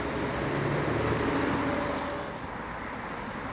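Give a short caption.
Diesel engine of a single-deck city bus running as it pulls away and passes, over the constant hiss of tyres on a wet, slushy road.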